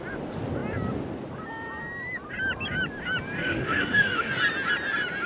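A flock of crested terns calling: many short, harsh overlapping calls that thicken and grow louder from about halfway through, over the steady wash of surf.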